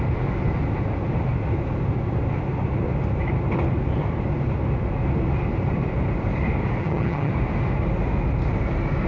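Cabin of a commuter train running at speed: steady rumble of wheels on rail and running noise, with a faint high whine on top. A brief knock about three and a half seconds in.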